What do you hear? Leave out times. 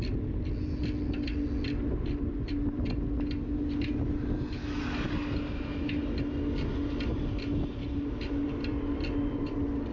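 Motorbike riding along a road: a steady engine hum under heavy wind noise on the microphone, with a quick, even ticking.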